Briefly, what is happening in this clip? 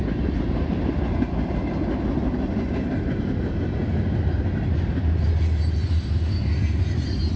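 Freight train cars rolling past close by: a steady low rumble of wheels on rail, with high wheel squeal coming and going and clicking over the rail joints.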